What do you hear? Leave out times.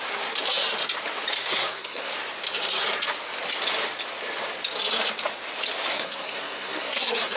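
Caver climbing a rope up a narrow stone well shaft: irregular metallic clicks and clinks of the rope-climbing gear, with rubbing and scraping of suit and rope.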